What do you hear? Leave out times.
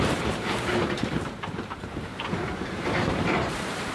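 A riding lawn tractor's engine runs steadily.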